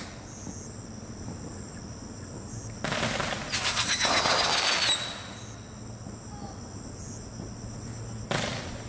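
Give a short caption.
Roman candles firing shot after shot.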